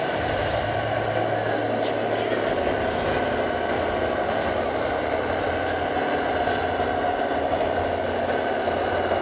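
RC scale crawler's electric motor and gearbox whining steadily as it crawls slowly over loose soil.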